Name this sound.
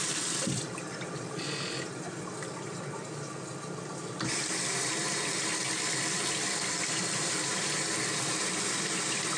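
toilet and faucet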